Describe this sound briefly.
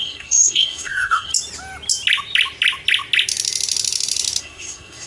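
Birds chirping and calling.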